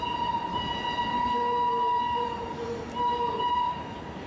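FS Gr 625 steam locomotive and its train rolling slowly into the station, with a shrill sustained tone over the running noise. The tone breaks off about two and a half seconds in, sounds again briefly, and stops about three and a half seconds in.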